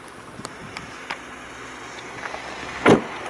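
A Honda CR-V door shut with a single solid thud about two and a half seconds in, after a few faint clicks over a steady low background.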